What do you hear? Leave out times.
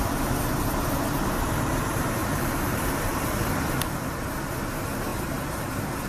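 Amtrak passenger train running on the rail, a steady rumble and rush of wheel and track noise heard inside the last car.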